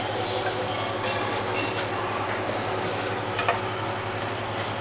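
Steady frying sizzle from hot jianbing griddles over a constant low hum, with a couple of light metallic clinks from small steel pots of shredded vegetables being handled.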